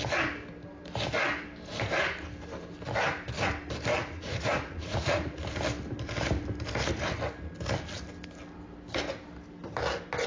Sound effects > Human sounds and actions
FOODCook chopping onion MPA FCS2
chop white onion
chopping, knife, onion, vegetable